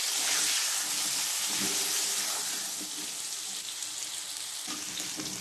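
Cut potatoes frying in hot oil in a karai with turmeric and salt, a steady sizzle that eases slightly in the second half.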